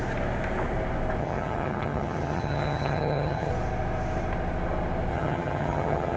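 Inside a JR East 205-series 3100 electric commuter car standing at a station: a steady low hum and rumble with a few faint clicks.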